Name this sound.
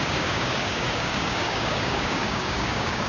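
creek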